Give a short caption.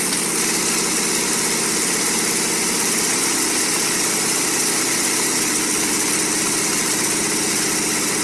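Shvetsov ASh-62 nine-cylinder radial aircraft engine being cold-started.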